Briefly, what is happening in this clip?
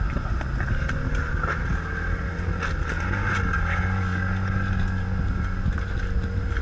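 A Toyota Land Cruiser Prado 4WD's engine running at low revs as it crawls over rock and pulls away on a dirt track.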